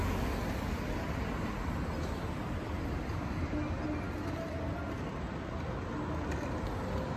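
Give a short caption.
City street traffic: a steady noise of cars passing.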